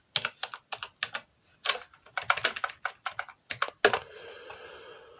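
Typing on a computer keyboard: an irregular run of key clicks that stops about three and a half seconds in.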